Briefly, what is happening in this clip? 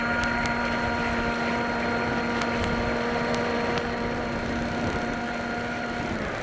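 Brushed electric motor of a radio-controlled scale model patrol boat whining at a steady pitch as the boat runs at speed, over a hiss of water and spray.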